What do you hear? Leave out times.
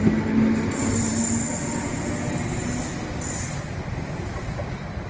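Class 317 electric multiple unit departing and passing close by.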